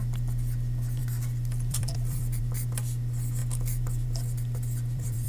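Pen writing on paper: a run of short scratchy strokes as words are written out, over a steady low hum.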